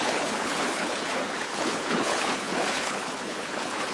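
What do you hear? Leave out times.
Rushing, churning water of a fast-running canal current, with wind buffeting the microphone; the noise swells and eases several times.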